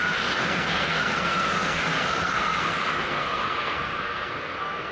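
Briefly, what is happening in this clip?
Shinkansen high-speed trains passing close at speed, each a rush of air and rail noise that swells and fades away.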